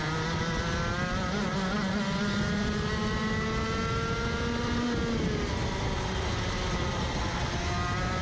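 Rotax Max Evo 125 cc two-stroke kart engine at full throttle, its pitch climbing steadily for about five seconds, then dropping away as the throttle is released for braking.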